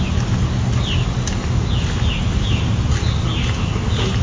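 A bird calling over and over, a short falling note about twice a second, over a low steady hum.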